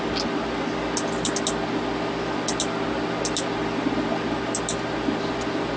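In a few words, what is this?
computer mouse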